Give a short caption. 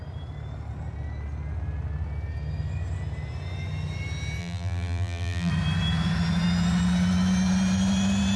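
Pilatus PC-24's Williams FJ44-4A turbofan starting up: a whine that climbs steadily in pitch as the engine spools up, over a low rumble.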